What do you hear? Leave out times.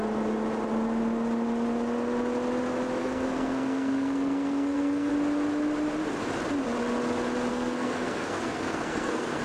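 A car's engine heard from inside the cabin at speed on a track.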